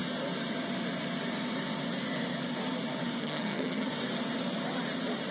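Steady machinery noise from an oil and gas processing plant: a constant low drone with a hiss above it that does not change.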